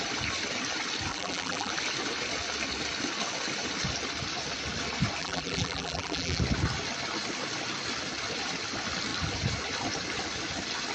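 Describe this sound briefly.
Steady running water, an even rushing sound.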